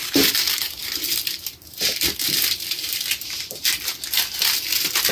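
Small clear plastic bags of diamond-painting drills crinkling as they are handled, in irregular crackles.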